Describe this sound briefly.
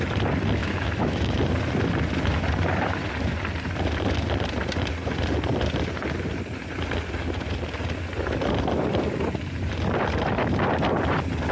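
Wind rushing over an action camera's microphone on a moving mountain bike, with the tyres rolling over a dry dirt trail and short knocks and rattles from the bike over bumps.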